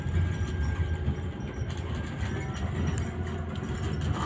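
Inside a Scania Citywide CNG city bus on the move: the steady low rumble of its five-cylinder compressed-natural-gas engine under road and cabin noise.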